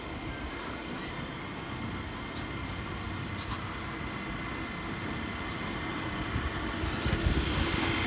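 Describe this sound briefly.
Small park tourist train, a steam-style locomotive pulling open passenger cars on narrow-gauge track, rolling past.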